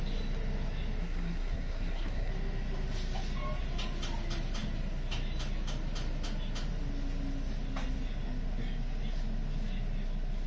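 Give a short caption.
Electric commuter train heard from inside the driver's cab, running with a steady rumble of wheels on rail while the traction motor whine slowly falls in pitch as it slows into a station.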